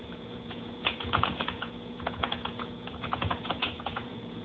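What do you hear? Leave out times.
Computer keyboard typing, faint: a quick, irregular run of key clicks as a short line of text is typed.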